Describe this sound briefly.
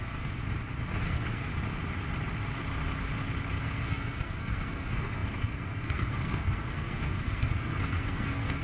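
Kawasaki KLR 650's single-cylinder engine running steadily under way, mixed with wind and road noise.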